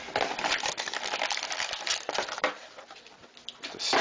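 Packaging of a trading-card hobby box crackling and crinkling as it is handled and opened, a dense run of close clicks and rustles, quieter for a moment, then a loud burst of crackling about four seconds in.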